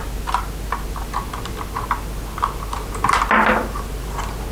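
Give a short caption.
Light clicks and knocks of a plastic toy boat and trailer being handled and unclipped from each other.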